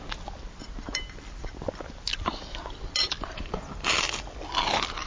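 Crunchy biting and chewing of a crisp fried cracker, with small crackles at first and the loudest crunches about four seconds in, then again about a second later.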